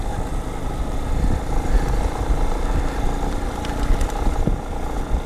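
Yamaha XTZ 250 Lander's single-cylinder four-stroke engine running steadily under way on a wet road, mixed with wind rush.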